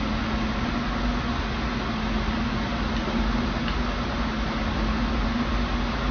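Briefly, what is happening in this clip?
Steady room noise.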